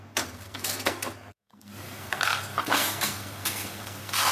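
A bread slice goes into a Breville toaster with a few soft clicks. Then a knife scrapes spread across crisp toast in a run of quick, loud scraping strokes, about two a second.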